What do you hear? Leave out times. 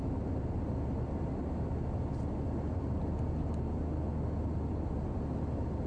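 Car driving at highway speed, heard from inside the cabin: a steady low drone of tyre rumble and engine noise.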